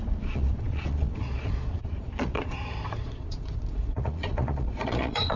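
Irregular knocks, clicks and rustling from hands working among copper heating pipes and loft insulation, with a sharper knock about two and a half seconds in and the loudest one just before the end.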